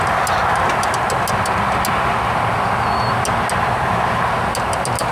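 Telephone keypad buttons clicking as they are pressed, a dozen or so irregular clicks with no keypad tones: the phone is dead. A steady background hum runs underneath.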